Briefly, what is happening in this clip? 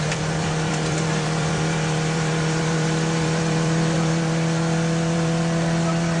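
Rally car engine heard from inside the cabin, held at high revs under load with its note slowly climbing.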